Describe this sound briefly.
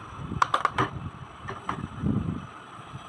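Hard plastic parts of a toddler's ride-on push car being handled and fitted together: irregular clicks, knocks and rattles, with a few heavier thuds, over a steady background hum.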